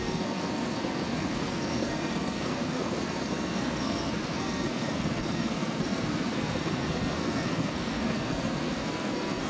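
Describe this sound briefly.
Steady drone of an HC-130 tanker's turboprop engines and rushing air, heard from inside the aircraft, with a few faint steady whines on top.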